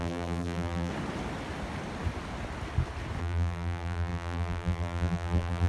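Sea surf breaking and washing over rocks and beach pebbles where a river runs into the sea, a steady rushing of water. Wind buffets the phone microphone in low, uneven gusts.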